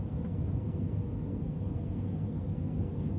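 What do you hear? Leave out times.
Jet airliner cabin noise on approach to land, heard from a window seat over the wing: a loud, steady rumble of engines and rushing air with a faint steady hum.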